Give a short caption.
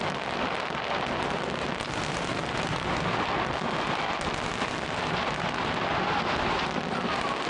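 Large aerial fireworks display, many shells bursting at once in a thick, unbroken crackle of bangs with no pause.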